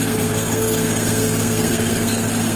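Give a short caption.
An engine running steadily at an even pitch.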